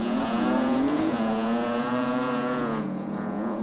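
Drift car's engine revving hard while drifting: the pitch climbs over about the first second, then holds high and steady under sustained throttle, dips briefly near three seconds and comes back up.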